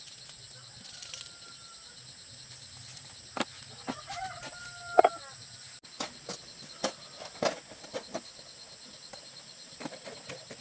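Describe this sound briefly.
Farmyard chickens calling a few times over a steady high drone of insects, with scattered clicks and knocks of handling.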